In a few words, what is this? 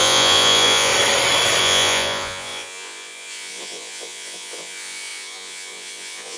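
vacuum cleaner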